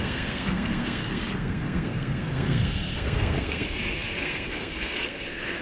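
Snowboard edge scraping and hissing over snow while carving downhill at speed, mixed with wind rushing over the microphone; it eases off near the end.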